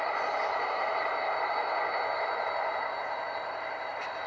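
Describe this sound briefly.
Model diesel locomotives running on a model railroad layout.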